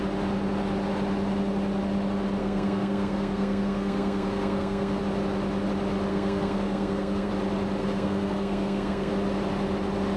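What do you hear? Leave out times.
Large 1250 kVA generator set's diesel engine running steadily at constant speed, a loud even drone with a strong steady low hum.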